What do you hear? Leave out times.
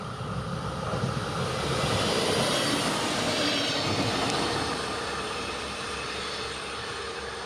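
Alstom Coradia LINT 27 diesel railcar approaching, passing close by over a bridge and receding.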